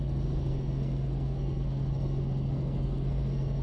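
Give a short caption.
Robinson R44 Raven II helicopter in flight: the steady drone of its Lycoming six-cylinder engine and rotors, with a strong low hum that holds one pitch throughout.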